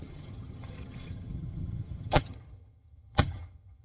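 Two 12-gauge shotgun shots about a second apart, a double fired at a passing pigeon. A low rumble of movement on the microphone comes before them as the gun is swung up.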